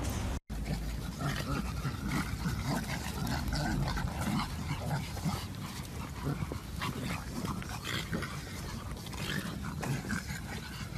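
A group of pugs making short, irregular dog noises as they move about together.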